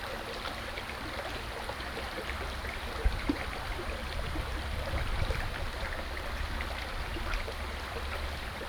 種瓜坑溪, 埔里鎮成功里, Nantou County - Small streams
Small streams
Binaural recordings
Sony PCM D100+ Soundman OKM II